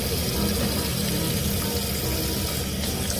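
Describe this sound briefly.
Faucet running steadily into a sink, the stream splashing over hands as they rinse a baby monkey.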